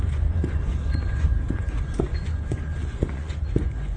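Footsteps on a concrete walkway, about two steps a second, over a steady low rumble.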